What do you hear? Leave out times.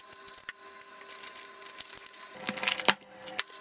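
Brown kraft wrapping paper rustling and crinkling as small gift boxes are wrapped, with scattered clicks and taps of handling.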